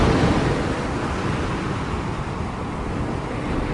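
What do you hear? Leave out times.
Ocean waves washing against a shore.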